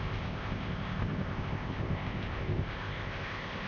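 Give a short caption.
1987 Suzuki GSX-R1100's inline-four engine under way.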